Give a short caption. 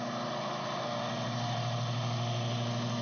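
Ariens Ikon XD zero-turn mower's Kawasaki FR691V V-twin engine running steadily at mowing speed with the deck cutting grass.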